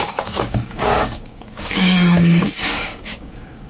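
Sheets of thick card being handled and moved on a desk: short rustles and a few light clicks, with a short hummed 'mm' from a woman about two seconds in.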